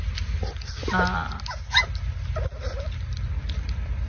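Cane Corso puppies about four weeks old whimpering and squeaking, with one brief rising squeal about two seconds in, over a steady low hum.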